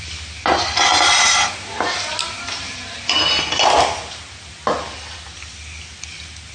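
Ceramic plate being handled: a sharp knock, a brief clatter, then a louder clink with a short ring about three and a half seconds in, and a last knock, over a faint low hum.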